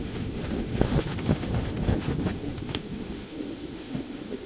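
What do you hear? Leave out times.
Skis or snowboard sliding and scraping over packed snow on a downhill run, with wind rumbling on the camera microphone.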